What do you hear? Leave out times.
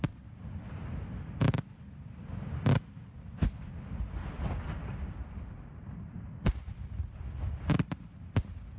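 Aerial fireworks display by Senatore Fireworks: shells bursting in a steady series.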